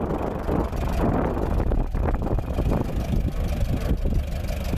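1952 Massey-Harris 33 tractor's four-cylinder engine running steadily as the tractor is driven slowly, with a rapid, even exhaust beat.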